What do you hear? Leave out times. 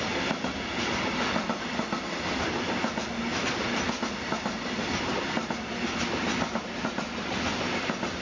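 Wagons of an intermodal container freight train rolling past close by, wheels clacking over the rail joints in an uneven run of knocks.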